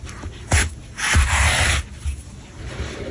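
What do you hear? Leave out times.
Handling noise of sewing a crocheted piece: chunky acrylic yarn rubbing and rustling as it is drawn through the stitches.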